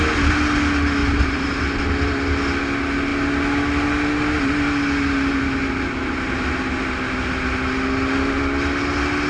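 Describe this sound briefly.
Motorcycle engine running at road speed under the rush of wind on a helmet-mounted camera, its pitch stepping up and down with throttle and gear changes.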